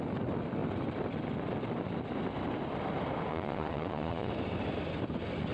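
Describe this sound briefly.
Wind rushing over the microphone of a moving motorcycle, mixed with road noise, steady and loud.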